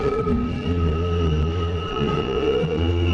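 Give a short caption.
A rail vehicle passing, its wheels squealing in several held high tones over a low rumble.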